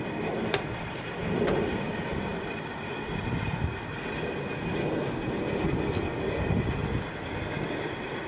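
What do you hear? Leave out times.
Metal tongs clicking and scraping against a stainless steel bowl in two runs of quick clicks, as leftover marinade and capers are scraped onto zucchini on a hot gas grill, over a steady sizzling hiss.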